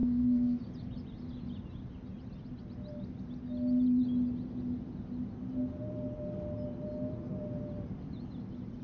Kirkby Stephen, UK - Singing Viaduct
Multi-channel recording of Smardale Gill Viaduct, a disused railway viaduct in Smardale Gill nature reserve. The stantions on the viaduct whistle as the wind blows across them. Recorded on a sunny and windy mid May afternoon. No people around but a large raven can be heard flying around the valley. Part of a series of recordings for A Sound Mosaic of the Westmorland Dales. Peral M-s stereo mic, 2 x DPA 4060 inside two stantions, 2 x Barcus Berry contact mics on a wire mesh attached to the stantions